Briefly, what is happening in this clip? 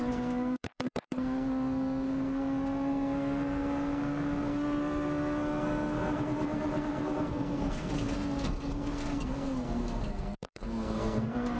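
Rally car engine heard from inside the cockpit under hard acceleration on a special stage.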